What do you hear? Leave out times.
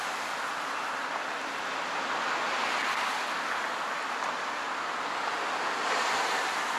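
Steady road traffic noise.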